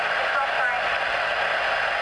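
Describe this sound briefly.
A voice coming over the air through a Ranger RCI-69FFC4 10-meter transceiver's speaker, indistinct and narrow-sounding over steady receiver hiss.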